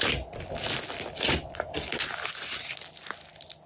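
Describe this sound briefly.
Hands squeezing, pressing and pulling apart a large mass of clear slime mixed with makeup and clay, giving wet squishing with many irregular sharp pops and crackles.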